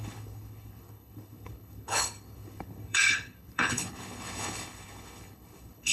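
A few short clinks and clatters of a small steel bowl and kitchen utensils handled on a counter, the loudest about three seconds in.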